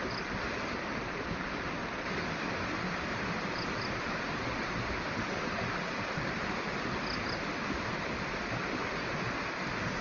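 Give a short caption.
River water flowing steadily.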